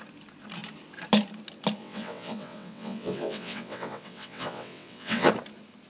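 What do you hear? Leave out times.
Plastic Lego pieces being handled, faint irregular clicks and taps.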